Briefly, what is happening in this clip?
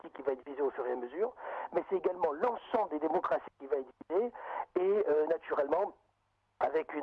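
Only speech: a man talking on radio.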